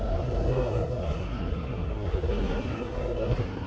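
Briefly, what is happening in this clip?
Steady loud rushing roar of a fast downhill longboard run: wind buffeting the camera's microphone over the rumble of longboard wheels rolling on asphalt.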